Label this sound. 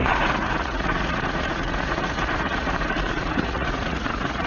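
car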